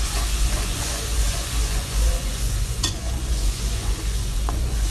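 Onion-garlic spice paste sizzling in a metal kadai while a metal spatula stirs and scrapes it; this is the masala being fried down with a splash of water so it doesn't burn. A single sharp click comes about three seconds in.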